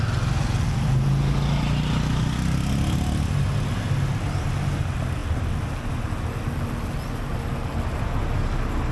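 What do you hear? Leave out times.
Street traffic: vehicle engines running and passing close by, over a steady wash of road noise, with engine hum swelling as vehicles go past.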